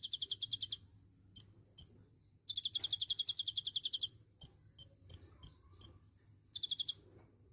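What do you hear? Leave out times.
Kolibri ninja (Van Hasselt's sunbird) singing.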